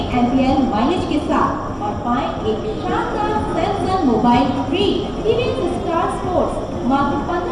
Pipariya, Madhya Pradesh, Inde - From the platform at the train station